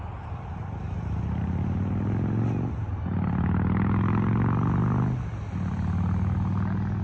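A passing road vehicle's engine accelerating hard. It rises in pitch, then drops and climbs again at two gear changes, about two and a half and five seconds in.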